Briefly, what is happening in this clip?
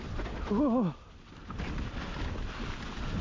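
Mountain bike descending a wet, muddy trail: tyres squelching and spraying through slop and the bike rattling, under steady wind buffeting on the microphone.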